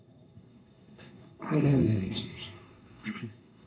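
A man's loud, guttural vocal noise, about half a second long, falling in pitch, a little under two seconds in. A brief click comes before it and a short, weaker sound comes near the end.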